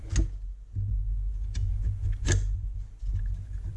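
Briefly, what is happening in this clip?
Sharp metallic clicks of an AR-15 bolt carrier group being worked by hand in the upper receiver, about five spread irregularly, over a steady low rumble. The bolt is closing and locking on a go headspace gauge, a passing headspace check.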